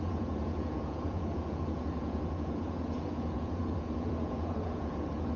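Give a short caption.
Steady low mechanical hum filling an enclosed station hall, unchanging throughout.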